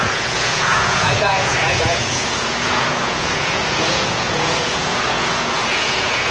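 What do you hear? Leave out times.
American Standard Madera flush-valve toilet being flushed.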